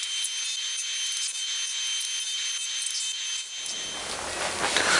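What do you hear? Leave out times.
Table saw running, faint and thin with its low end cut away: a steady high whine over a hiss.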